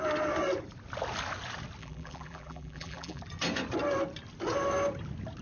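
SEA PRO electric anchor winch motor running with a steady whine, hauling in the anchor rope: about a second at the start, then two short bursts a second apart near the end.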